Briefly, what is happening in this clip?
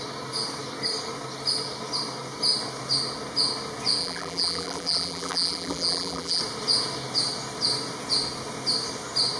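An insect chirping steadily.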